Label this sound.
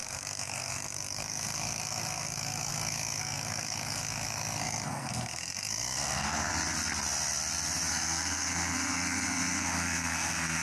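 paramotor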